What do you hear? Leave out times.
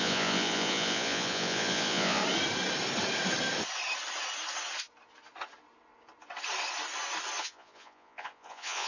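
Cordless drill boring dowel holes into plywood.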